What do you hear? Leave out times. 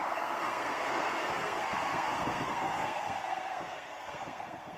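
Northern Class 158 diesel multiple unit passing close by and running away.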